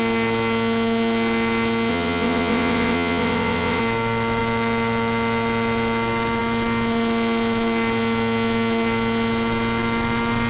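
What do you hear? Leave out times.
Electric motor and propeller of a small FPV model plane running at steady throttle.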